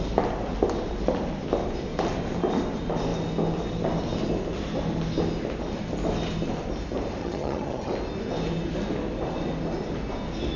a walk through the passage between Copova and Nazorjeva ulica, hail and thunderstorm outside
(Sony PCM D50, DPA4060)
Ljubljana, Slovenia